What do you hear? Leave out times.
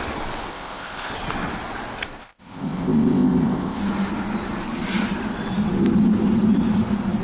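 Steady outdoor insect chorus of crickets chirping in a continuous high trill.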